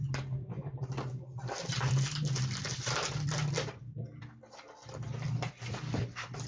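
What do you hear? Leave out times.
Hockey card packs being torn open and the cards handled, heard as repeated bursts of crinkling wrapper and shuffling card noise with short pauses between.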